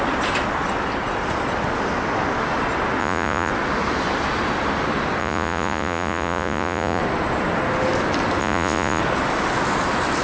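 Steady road traffic noise from a busy multi-lane city street, with cars and buses passing. About a second before the end, a brief, sharp, high-pitched sound cuts through as the loudest moment.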